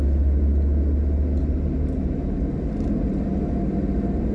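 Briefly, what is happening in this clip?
Steady low rumble of a car's engine and tyres while driving along a paved road, heard from inside the cabin.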